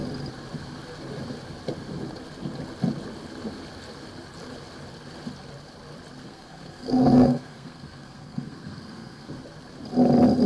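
Wind and water rushing past a sailboat under spinnaker, a steady hiss, with two short louder bursts about seven and ten seconds in.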